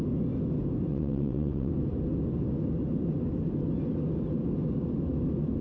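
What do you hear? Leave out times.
Airbus A320 cabin noise in flight: a steady low rumble that does not change.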